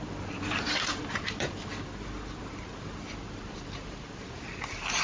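Pages of a paper sticker book being turned by hand: a papery rustle with a few sharp clicks about half a second in, and another short rustle near the end.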